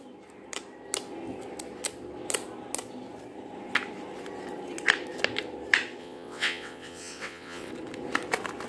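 White fluffy slime squeezed and kneaded by hand, giving irregular sharp clicks and pops, over a steady background hum.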